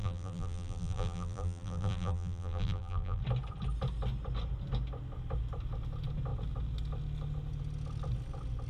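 Bobcat E35i compact excavator's diesel engine running steadily while it digs, with frequent rattling and clicking over the engine note.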